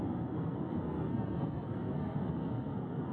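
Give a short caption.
Steady road and wind noise of a car driving along, heard from inside the car.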